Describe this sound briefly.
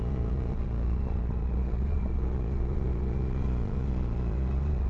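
Harley-Davidson Sportster V-twin engine running while the motorcycle is ridden, its pitch rising and falling several times as the rider speeds up and eases off.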